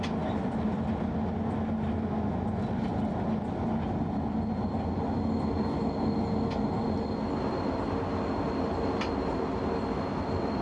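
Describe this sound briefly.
DB class E 10 electric locomotive, built 1958, running at speed, heard from the driver's cab: a steady hum and whine of the running gear and blowers over the noise of wheels on the rails, with scattered faint clicks.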